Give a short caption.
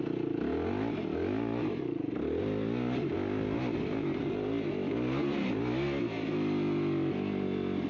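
Yamaha YFZ450R sport quad's single-cylinder four-stroke engine being ridden, its revs rising and falling continually.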